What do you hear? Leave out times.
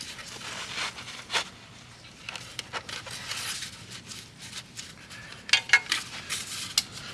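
Hand-work noises under a motorcycle engine: rustling, light clicks and scrapes as a gloved hand works around the oil filter behind the exhaust headers.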